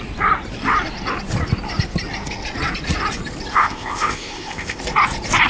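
Infant chacma baboons calling in short, repeated bursts as they wrestle in play, with the loudest calls about five seconds in.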